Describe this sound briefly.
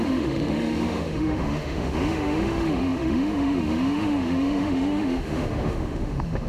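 Motocross dirt bike engine running hard under the rider, its pitch rising and falling over and over as the throttle is opened and closed around the track.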